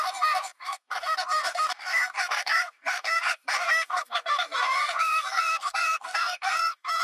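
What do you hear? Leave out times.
Goose calling.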